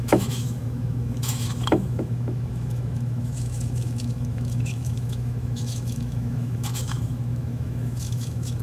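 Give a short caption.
Kosher salt sprinkled by hand over oiled asparagus in a ceramic baking dish: a faint patter of falling grains with a few light clicks, over a steady low hum.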